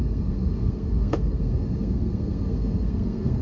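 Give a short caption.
Steady low rumble of airliner cabin noise from jet engines idling while the aircraft stands on the ground, with a faint steady whine.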